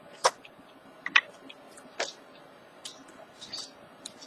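Pages of a paperback coloring book being turned by hand: about six short, sharp paper snaps and clicks, spread out about one a second.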